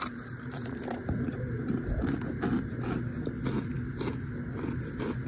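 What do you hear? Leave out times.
Someone biting and chewing chunks of dried cornstarch.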